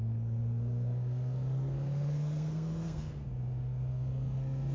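Second-generation Mitsubishi Eclipse engine pulling under acceleration, heard from inside the cabin. Its pitch climbs, drops suddenly at an upshift about three seconds in, then climbs again in the next gear.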